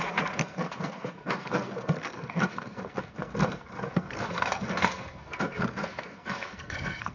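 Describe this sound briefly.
Scrap debris (metal pieces, cans, rubble) clattering onto gritty pavement as a bucket of it is tipped out.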